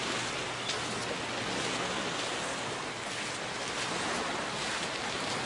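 Gulf of Mexico surf washing onto a sandy beach in a steady rush, with a few faint ticks.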